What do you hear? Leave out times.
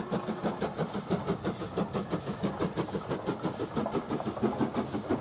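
LMS Black 5 two-cylinder 4-6-0 steam locomotive passing under steam with a train of coaches.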